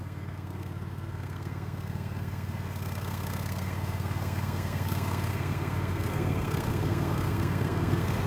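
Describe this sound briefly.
Riding mower's single-cylinder Kawasaki engine running steadily, with a large dog barking in short runs.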